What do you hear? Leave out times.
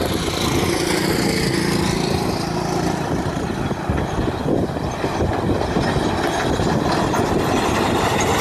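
Heavy diesel goods truck approaching and passing close by.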